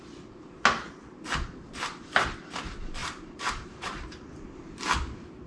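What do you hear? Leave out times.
Chef's knife mincing a shallot on a plastic cutting board.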